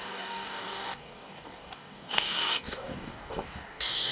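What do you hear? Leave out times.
Cordless drill whirring in short spells as it drives screws into composite decking boards.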